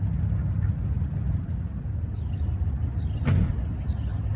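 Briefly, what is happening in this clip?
Delivery truck engine idling steadily.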